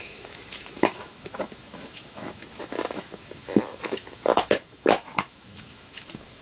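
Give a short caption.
Small plastic fuse beads being handled: rustling and rattling, with a scatter of sharp clicks.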